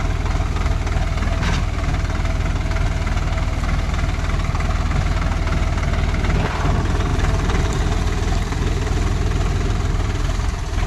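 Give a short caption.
Swaraj 744 XT tractor's three-cylinder diesel engine running steadily under load as it drags a weighted implement through tall grass.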